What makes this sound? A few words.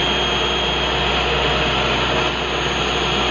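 table saw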